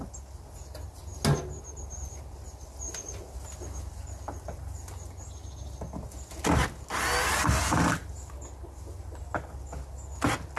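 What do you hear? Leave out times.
Russian vine being pulled away by hand.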